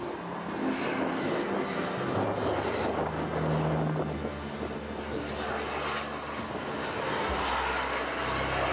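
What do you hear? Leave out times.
Two Sikorsky CH-53E Super Stallion heavy-lift helicopters flying past, heard as a steady, dense rotor and turbine noise that swells and eases as they cross.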